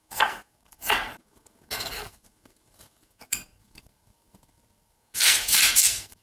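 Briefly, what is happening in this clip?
A knife cutting through a zucchini onto a wooden cutting board in a string of sharp knocks.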